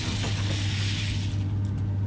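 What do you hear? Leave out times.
Caterpillar excavator's diesel engine running steadily with a deep hum, heard from inside the cab, with faint whines from the hydraulics as the boom and bucket move.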